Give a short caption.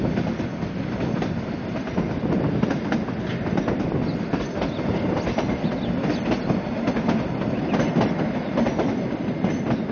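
Kalka–Shimla narrow-gauge toy train running, heard from an open carriage window: a steady rumble and rattle of the carriage with many irregular clicks and clatters from the wheels on the track.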